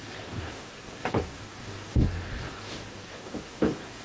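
Three soft, low thuds of footsteps on a carpeted floor, spread a second or so apart, over a faint steady hum.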